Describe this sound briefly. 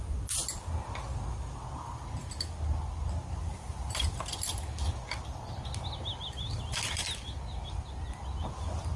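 Wood campfire crackling quietly, with scattered sharp pops.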